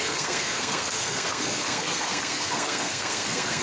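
Ballpoint pen scratching across paper as a word is handwritten: faint, irregular strokes over a steady background hiss.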